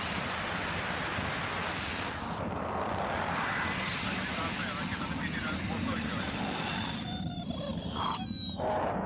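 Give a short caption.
Rocket engines of a climbing launch vehicle heard from the ground as a steady noisy roar.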